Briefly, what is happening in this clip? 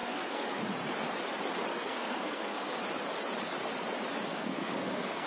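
Stream water rushing steadily over a shallow, stony bed, an even hiss with no change in level.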